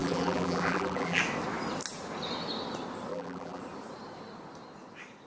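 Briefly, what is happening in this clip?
Outdoor ambience: a steady rushing background with birds chirping now and then.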